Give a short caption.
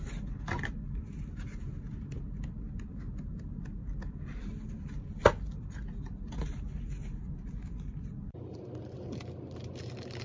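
Unboxing handling noise: sheets of watercolor paper rustling.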